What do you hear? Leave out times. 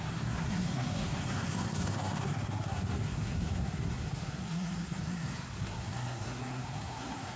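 Road traffic driving through floodwater, tyres hissing and splashing.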